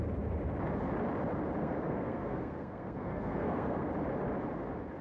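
A large explosion: it hits suddenly and goes on as a long, deep rumbling noise that holds steady for several seconds, then fades slightly near the end.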